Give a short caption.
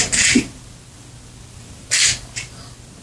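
Handling noise of a small plastic toy figure being picked out of a plastic carrier case and turned in the fingers.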